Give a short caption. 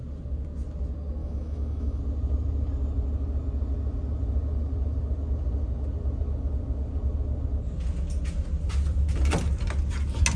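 Steady low hum of the ferry's machinery.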